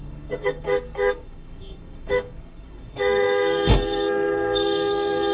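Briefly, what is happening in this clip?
Car horn honking: a few short toots.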